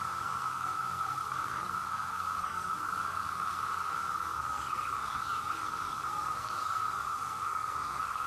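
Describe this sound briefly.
Chorus of periodical cicadas: many males singing together as one steady, unbroken drone at a single pitch.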